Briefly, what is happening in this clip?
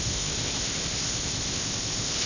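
Steady hiss of an old video tape's sound track with a low electrical hum underneath, and no live sound: the recording's audio has been switched off or has dropped out.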